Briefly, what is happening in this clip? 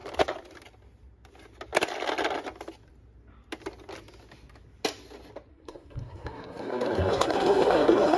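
Plastic toy fire truck being handled and turned over in a cardboard box of toy vehicles: scattered clicks, knocks and scraping rustles.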